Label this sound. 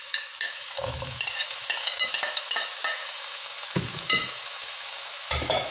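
frying food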